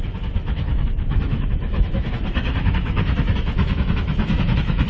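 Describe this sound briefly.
Unrebuilt Bulleid light pacific steam locomotive approaching under steam, its running sound growing steadily louder.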